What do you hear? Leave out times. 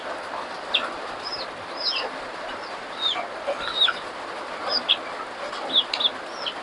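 Birds chirping.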